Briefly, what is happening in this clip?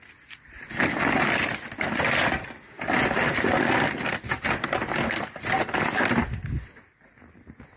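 Paper shopping bag full of toys rustling and crinkling as it is handled close up, with the contents shifting inside, in two long spells that cut off suddenly.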